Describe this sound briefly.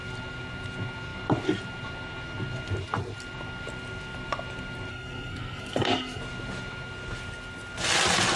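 Kitchen clatter of pots and dishes.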